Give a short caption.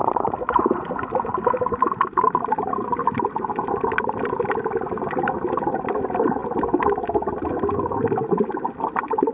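Underwater sound heard through a camera's waterproof housing: water swishing and gurgling against the housing, with many small clicks and crackles and a steady low hum.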